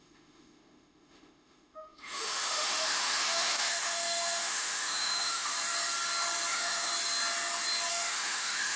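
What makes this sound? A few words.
paint sprayer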